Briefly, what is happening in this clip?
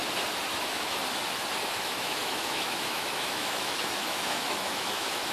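Steady rain shower falling: an even, unbroken hiss of rainfall with no thunder.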